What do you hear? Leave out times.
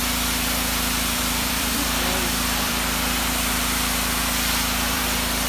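Ryobi 2900 psi gas pressure washer spraying a high-pressure jet of water onto a concrete driveway: a loud, steady hiss of the spray striking the concrete, with the engine's steady hum beneath it.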